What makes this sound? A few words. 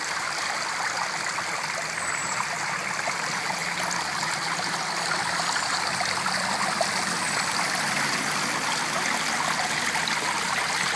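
stream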